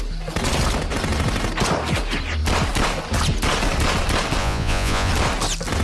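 Gunfight: many gunshots from several guns, firing in quick succession and overlapping throughout.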